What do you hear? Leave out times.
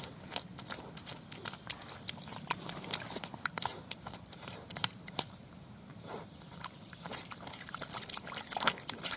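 Norwich terrier digging and nosing in a muddy puddle: wet mud and water squelching and splashing in dense, irregular crackles.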